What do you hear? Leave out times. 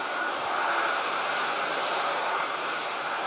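Jet engines of a small twin jet with tail-mounted engines on final approach, heard from the ground as a steady rushing noise.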